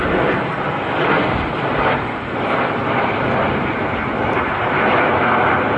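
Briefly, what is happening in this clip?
Nine BAE Hawk T1 jets of the Red Arrows flying overhead in close formation: the steady rushing noise of their turbofan engines, swelling and easing a little in loudness.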